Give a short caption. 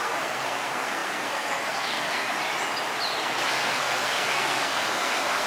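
Outdoor ambience: a steady, even hiss like wind in foliage.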